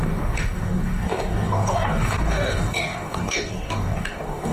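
Dishes and cutlery clinking and tapping as food is eaten by hand from plates and bowls, a string of short, sharp clicks over a steady low hum.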